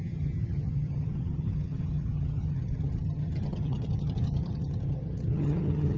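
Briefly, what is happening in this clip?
Motorcycle engines running as a slow procession of bikes rolls past, a continuous low drone. Riders rev their engines.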